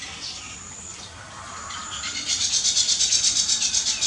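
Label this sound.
animal calls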